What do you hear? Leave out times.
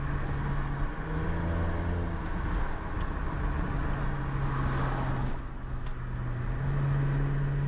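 Hyundai Azera's V6 engine heard from inside the cabin while driving, its pitch rising as the car accelerates and stepping down with each gear change, over steady road noise.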